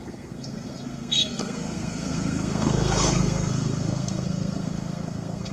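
A passing motor vehicle: a steady low engine hum that builds to its loudest about halfway through and then slowly fades. A brief high-pitched call sounds about a second in.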